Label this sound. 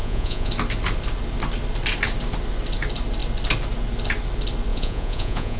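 computer keyboard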